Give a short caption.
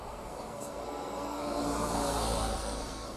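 Road traffic passing.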